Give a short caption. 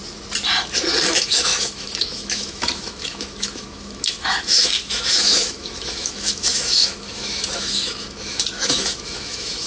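Braised bone-in meat being torn apart by hand in plastic gloves: irregular wet, sticky tearing and squelching with glove crinkle and light clicks, and eating sounds mixed in.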